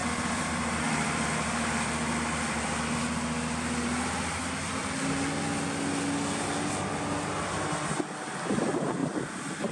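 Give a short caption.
John Deere 7220 tractor's six-cylinder diesel engine running steadily as the tractor drives about.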